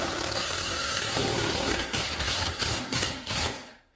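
Cordless impact driver driving a wood screw through a pine door frame into the wall. It runs steadily, then turns choppy and hammering about one and a half seconds in as the screw tightens, and stops just before the end.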